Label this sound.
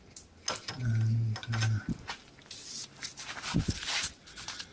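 hub parts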